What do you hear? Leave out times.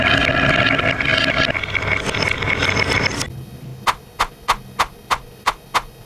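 Glass marbles rolling and rattling along a wooden marble run.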